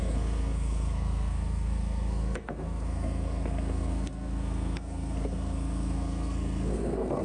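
A motor runs with a steady low hum. Plastic chairs knock sharply a few times as they are handled, and a rougher scraping noise starts near the end.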